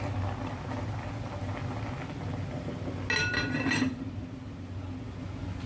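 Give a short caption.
Fish soup boiling steadily in a glass pot, with a steady low hum under the bubbling.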